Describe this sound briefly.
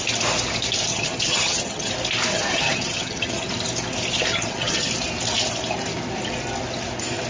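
Tap water running and splashing in a sink as a slab of raw pork belly is rinsed and turned by hand.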